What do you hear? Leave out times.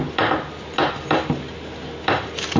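Aluminium frame parts of a Creality Falcon laser engraver clicking and clinking as they are fitted together by hand: about ten sharp, irregular knocks.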